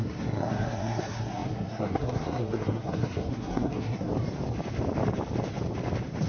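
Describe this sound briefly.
Heritage train running at speed, heard from an open carriage window: a steady rush of wind and wheel-on-rail rumble.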